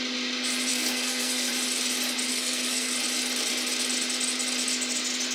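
Vibratory Ulka pump of a Tria Baby (Saeco Baby) espresso machine buzzing steadily while it pushes water out through the open steam wand, with a hiss that sets in about half a second in. This is the aluminium boiler being refilled after it was emptied by steaming milk.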